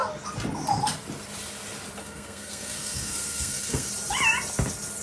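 Three short, high-pitched wavering cries: one near the start, one about half a second in, and a clearer one near the end, over a steady background hiss.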